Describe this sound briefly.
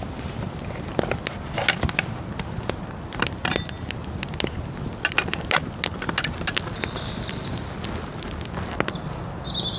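Wood fire crackling in a Dakota fire pit, with irregular sharp pops and snaps.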